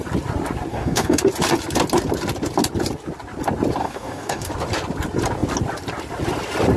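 Wind buffeting the microphone on an open fishing boat at sea, a rough, uneven rumble, with a run of sharp clicks and knocks about one to two and a half seconds in.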